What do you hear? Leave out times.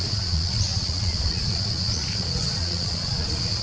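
Forest insects in a steady high-pitched drone, over a low rumble, with a few faint short chirps.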